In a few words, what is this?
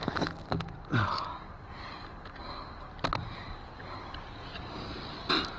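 knocks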